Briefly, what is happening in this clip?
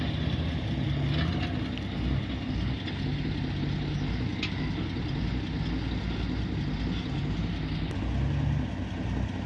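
Komatsu WA470 wheel loader's diesel engine working, its note rising and falling several times as it revs up and eases off, with a few faint knocks.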